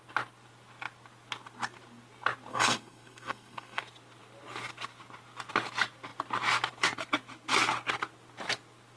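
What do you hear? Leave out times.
Cardboard box and plastic packaging being handled and slid apart: irregular scrapes, taps and crinkles.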